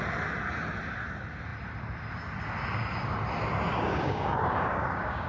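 Road traffic passing: a steady rushing noise with a low rumble, swelling as vehicles go by, loudest just before the end.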